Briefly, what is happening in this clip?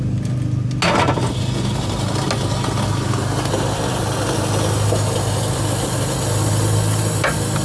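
Hot water poured from a stovetop kettle into a pour-over coffee filter on a mug.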